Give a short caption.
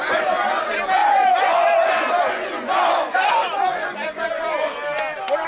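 A football team's players shouting and yelling over one another in a loud, continuous group hype-up.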